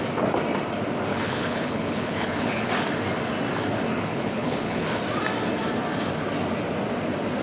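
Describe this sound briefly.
Steady background noise with a faint, indistinct murmur.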